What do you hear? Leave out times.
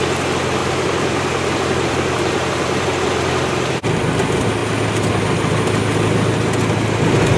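Piston engine of a 1960s four-seat light airplane heard from inside the cockpit, running steadily.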